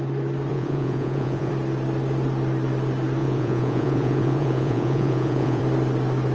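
Jet ski engine running at a steady cruising speed, a constant low drone, with rushing water and spray beneath it.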